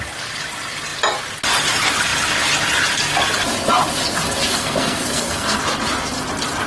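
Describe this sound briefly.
Kitchen tap running into a stainless steel sink while dishes are rinsed by hand in rubber gloves, with a few sharp clinks of crockery.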